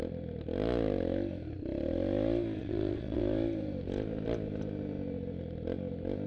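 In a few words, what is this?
dirt bike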